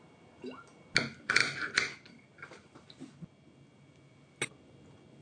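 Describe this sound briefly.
Chopsticks and dishes clinking at a dinner table: scattered sharp clicks and knocks.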